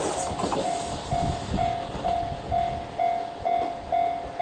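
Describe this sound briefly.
A JR 103 series two-car electric train passing close by.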